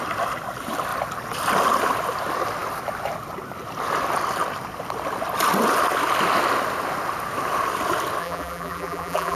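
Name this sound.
water lapping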